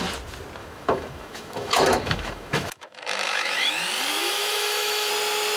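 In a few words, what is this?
mitre saw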